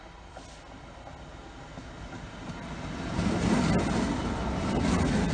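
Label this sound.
freight train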